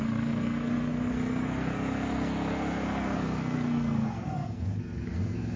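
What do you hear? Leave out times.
Pickup truck doing a burnout: the engine is held at high revs with the rear tyres spinning. Its pitch climbs a little.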